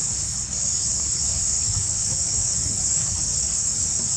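Steady high-pitched drone of a chorus of insects, with a brief dip about half a second in, over a low rumble.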